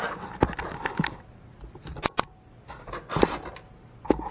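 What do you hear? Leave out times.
Camera being handled and repositioned: rustling with irregular sharp clicks and knocks at uneven intervals.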